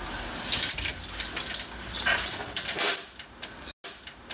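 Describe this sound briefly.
Scattered knocks, rustles and small metallic clinks of a person putting on shoes and moving about.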